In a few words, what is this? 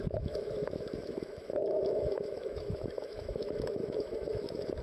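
underwater water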